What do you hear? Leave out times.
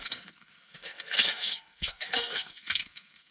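Metal camping-stove pot and stove parts being handled, with a series of clinks and knocks as the stove is set up and lit with a lighter.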